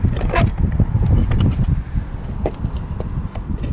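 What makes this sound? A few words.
vent fan housing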